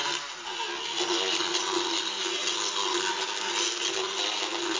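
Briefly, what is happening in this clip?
Motorised equine dental float with a fine diamond head running against a pony's teeth, rasping down overgrowths and sharp points.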